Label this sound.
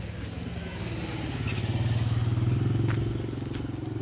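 motorcycle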